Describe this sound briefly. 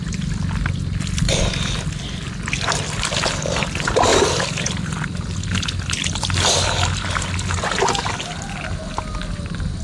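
Water poured from a plastic dipper over a man's head and body, splashing down in irregular bursts, with the dipper scooping from a basin between pours, during an open-air bucket bath. A steady low rumble runs underneath.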